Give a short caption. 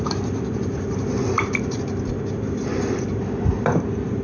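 A few light clinks of kitchen utensils over a steady low hum.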